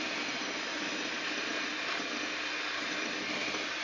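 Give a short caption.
Electric hand mixer running steadily, its beaters whirring through an egg-yolk and sugar mixture in a glass bowl.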